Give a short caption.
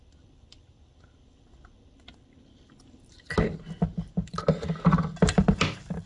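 Spoon and silicone spatula mashing and stirring a thick, pasty vegan cheese mixture in a stainless steel bowl: wet squishing and scraping with sharp clicks of metal on the bowl.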